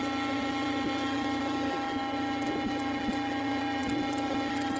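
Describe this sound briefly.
A steady mechanical hum holding several constant pitches, with a few faint clicks.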